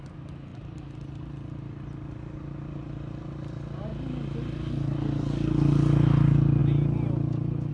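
A motor vehicle passing on the road, its steady engine hum growing louder to a peak about six seconds in and then fading.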